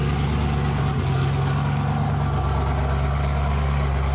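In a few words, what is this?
car engine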